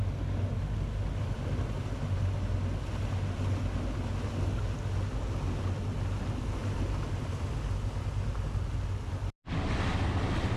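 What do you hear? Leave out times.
Fishing boat's engine running at a steady pitch, with wind on the microphone and water rushing past the hull.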